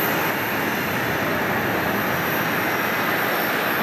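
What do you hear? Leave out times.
Boeing 777-300ER's GE90-115B turbofan engines heard as the airliner lands and rolls out: a loud, steady jet noise.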